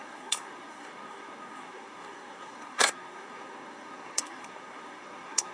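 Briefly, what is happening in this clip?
Handling clicks and light clatter from wiring and small plastic parts being moved and fitted by hand: about seven short, sharp clicks spread irregularly.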